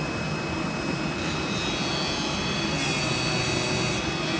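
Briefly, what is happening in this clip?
CNC flatbed knife cutting and creasing machine running while it cuts and creases a cardboard sheet: a steady machine noise.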